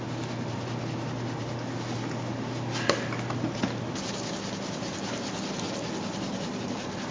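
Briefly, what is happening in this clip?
Gloved hands rubbing and pressing coarse pepper seasoning into a large raw pork shoulder on a stainless steel table, a gritty rubbing sound.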